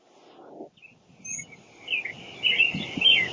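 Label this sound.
bird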